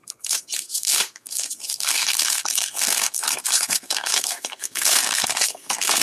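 Wax-paper wrapper of a 1989 Topps football card pack crinkling and tearing as it is opened by hand, in irregular bursts of crackling.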